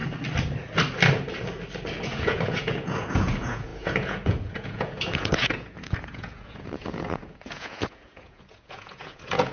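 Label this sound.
packaging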